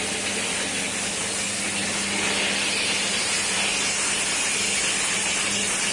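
Rice roasting machine running: a steady rushing rattle of grains tumbling in the drum under the rotating stirrer paddle, over a steady motor hum.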